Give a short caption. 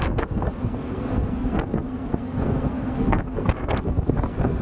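Strong wind buffeting the microphone over the steady hum of a tugboat's engines running.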